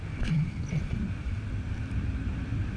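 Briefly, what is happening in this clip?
Wind buffeting the microphone of a camera on a paraglider in flight: a steady, fluttering low rumble.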